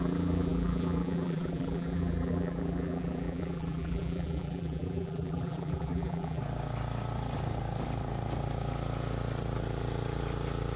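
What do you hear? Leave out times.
Gas backpack leaf blower engine idling steadily.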